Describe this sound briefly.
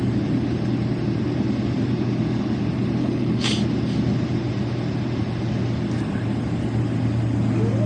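Steady low hum of a parked airliner's cabin.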